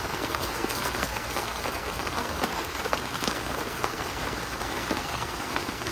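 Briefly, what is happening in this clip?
Steady rain falling on a tent, with a few louder single drops.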